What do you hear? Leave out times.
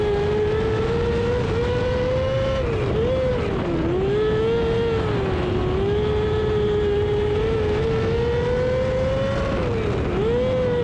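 Micro sprint car's motorcycle engine at high revs on a dirt oval, heard on board.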